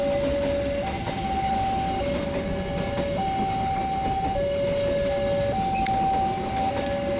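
Railway level-crossing warning alarm sounding a two-tone signal, a lower and a higher tone taking turns about once a second, over the rumble of passenger coaches rolling past. The alarm signals that the crossing is closed while a train passes. A single sharp click comes about six seconds in.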